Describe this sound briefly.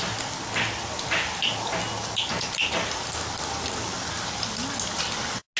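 Batter-coated paneer pakoras sizzling in hot oil in a kadai, with scattered sharp pops and crackles as pieces go into the oil.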